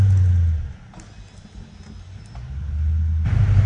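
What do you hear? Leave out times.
Pickup truck engine running as it plows snow with a BOSS HTX snowplow, mixed with low wind rumble on the microphone.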